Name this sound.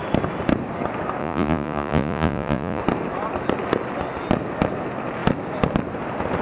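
fireworks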